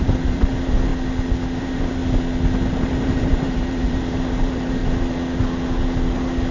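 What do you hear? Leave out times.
A small motorbike engine running at steady cruising revs while riding, its even hum holding one pitch, with wind rumble on the microphone.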